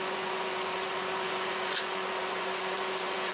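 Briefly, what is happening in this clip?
Lug nuts being run onto a pickup truck's wheel studs.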